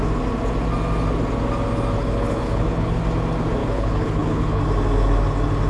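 Shantui SR12-5 vibratory soil roller's Weichai diesel engine running steadily as the roller drives along, heard from inside the cab, with the drum vibration switched off.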